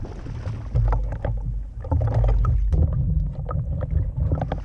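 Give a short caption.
Wind buffeting the microphone and water slapping against the hull of a small fishing boat on choppy water.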